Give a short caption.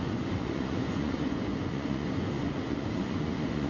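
Steady cabin noise of an Airbus A319-112 in flight, heard from a window seat over the wing: airflow and the hum of its CFM56 engines.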